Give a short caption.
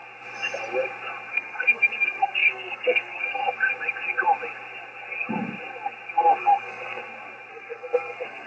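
Shortwave single-sideband receiver audio from an Icom IC-7610 on the 17-metre amateur band.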